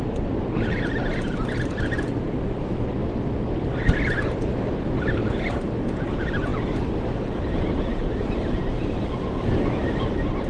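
Steady roar of fast, turbulent water pouring from a dam's open spill gates, with wind buffeting the microphone. A single sharp knock about three and a half seconds in.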